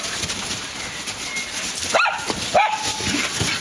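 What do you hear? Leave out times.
A dog whining and yelping in excitement: four short, sharply rising cries, one of which levels off into a held whine.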